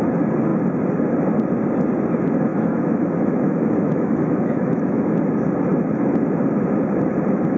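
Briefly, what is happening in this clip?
Airbus A320 on its takeoff roll, heard from inside the cabin: the two jet engines running at takeoff thrust, together with the rush of the runway under the wheels, as one steady, loud noise.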